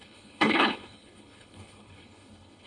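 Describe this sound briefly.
A few faint ticks from the covered, simmering wok.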